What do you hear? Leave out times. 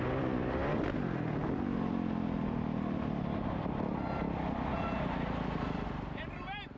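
Honda CRF450R motocross bike's single-cylinder four-stroke engine heard from the rider's helmet camera, its revs rising and falling at part throttle over wind noise on the microphone.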